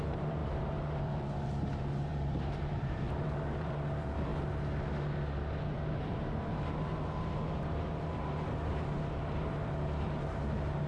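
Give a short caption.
Dinghy outboard motor running steadily under way.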